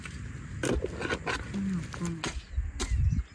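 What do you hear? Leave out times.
A long-handled hoe chopping and scraping into loose, stony soil, making irregular sharp strikes over a low background rumble.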